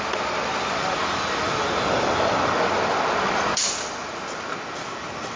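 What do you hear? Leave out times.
Construction-site machinery running with a steady hum.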